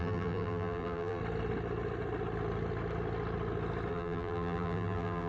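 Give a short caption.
Engine of a small tracked tractor running steadily as it tills a flooded paddy field with a rotavator.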